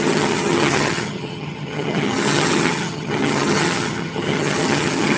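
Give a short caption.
Industrial overlock (serger) stitching a seam in four short runs, with its motor humming steadily in the pauses between runs.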